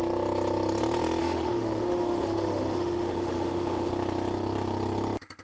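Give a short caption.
Gas engine of a converted golf cart, chain-driving the rear axle, running loud and steady as the cart drives off.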